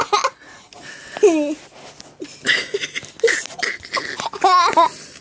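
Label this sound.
laughter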